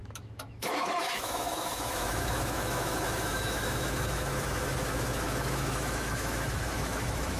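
1959 Ford 352 cubic-inch four-barrel V8 cranking briefly on the starter, catching just under a second in with a short loud burst, then settling into a steady, smooth idle.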